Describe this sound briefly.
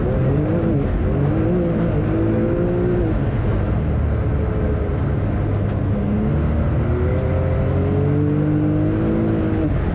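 A vehicle engine running while driving, its pitch rising and falling smoothly as engine speed changes.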